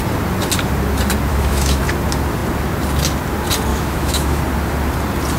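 A knife working along a beaver's spine to free the back strap: scattered light snicks and clicks of the blade and meat being handled, over a low steady hum.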